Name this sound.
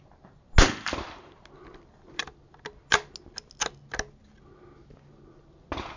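rifle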